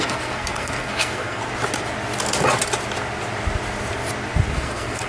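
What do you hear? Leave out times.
Paper and cardstock handled against a journal's pages: scattered light rustles and taps as a paper pocket piece is held up and positioned.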